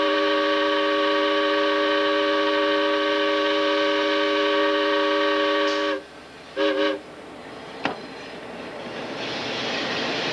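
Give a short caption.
Diesel locomotive's multi-chime air horn sounding a chord in long and short blasts.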